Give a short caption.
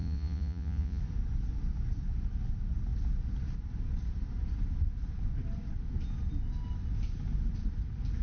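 A loud, steady low rumble with a few faint ticks over it.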